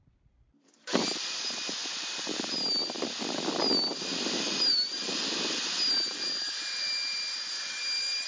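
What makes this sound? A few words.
router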